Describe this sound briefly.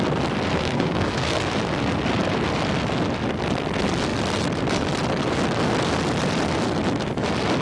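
Wind rushing hard over the microphone at downhill speed, with road rumble underneath.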